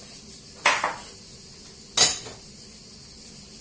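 Two sharp metallic knocks about a second and a half apart, the second the louder, as a stainless steel mesh sieve is handled against a mixing bowl before sifting.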